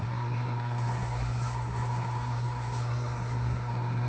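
A steady low hum with a faint constant high tone over it, unchanging throughout.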